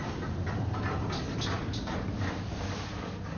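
Low, steady hum inside a lift car, with faint scattered clicks.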